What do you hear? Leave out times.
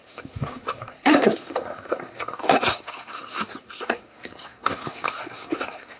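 A trading card product being unwrapped and opened by hand: plastic wrap crinkling and tearing, with clicks and clatters of the box and its contents.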